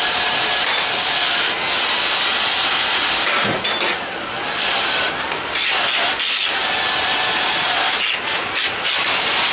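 A steady hiss with rubbing and scraping, broken by several sharp clicks of metal engine parts being handled.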